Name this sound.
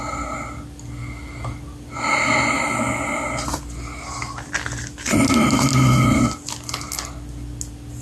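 breathing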